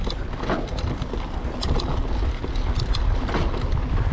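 Kona mountain bike rolling down a dirt trail: a steady low rumble of tyres and wind buffeting the helmet-camera microphone, with a few sharp clicks and rattles from the bike, in pairs near the start, about two seconds in and about three seconds in.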